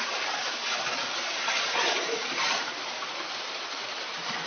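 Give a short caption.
A jet of water pours steadily into a pool, making a constant rushing noise.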